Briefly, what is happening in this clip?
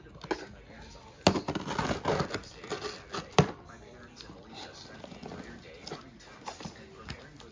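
Packing tape being slit and torn off a small cardboard box.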